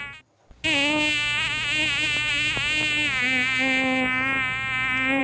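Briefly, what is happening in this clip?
Mosquito buzzing, its whine wavering up and down in pitch, repeated over and over.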